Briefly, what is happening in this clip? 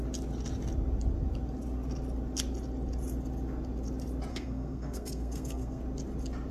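Steady low hum of room background with light clicks, taps and rustles as small cardstock parts of a paper model engine are handled and fitted together.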